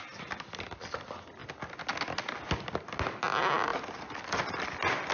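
Cardboard advent calendar being handled and a perforated door pried open with the fingers: scattered taps and scrapes, a short rustling tear about halfway through, then three sharp snaps of the card near the end.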